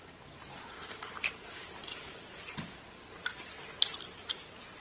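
A person chewing a soft bite of burrito close to the microphone: quiet wet mouth sounds with a few short sharp smacks scattered through.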